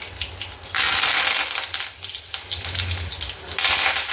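Fresh curry leaves hitting hot oil and mustard and cumin seeds in a steel kadhai during tempering: a loud burst of sizzling and spitting about half a second in that dies down, small crackling pops, then a second short burst of sizzling near the end.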